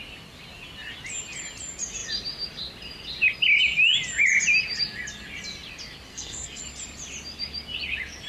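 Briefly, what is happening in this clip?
Birds chirping and twittering.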